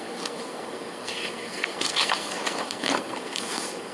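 Pages of a picture book being turned by hand: a soft paper rustle with a few small clicks and taps, the sharpest about three seconds in.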